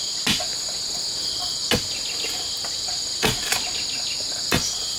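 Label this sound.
tamping bar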